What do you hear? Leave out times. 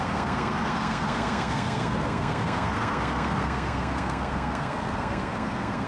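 A car passing on the road.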